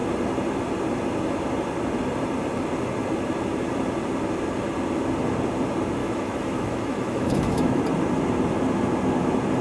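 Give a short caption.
Steady road noise inside a moving car's cabin: tyres and engine running at freeway speed.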